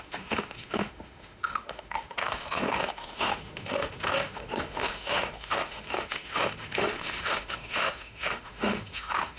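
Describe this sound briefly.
Hard, clear ice cubes being bitten and chewed close to the microphone.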